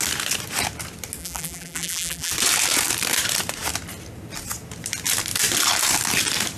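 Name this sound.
card pack wrapper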